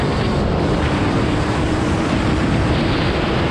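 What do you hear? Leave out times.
Small motorcycle engines running on a dirt forest track, the nearest engine's note rising and falling with the throttle as the bikes ride along.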